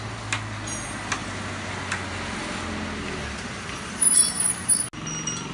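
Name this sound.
vehicle engine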